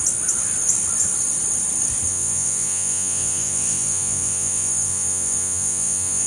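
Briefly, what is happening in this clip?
Steady insect chorus of crickets or similar insects, holding two high continuous pitches.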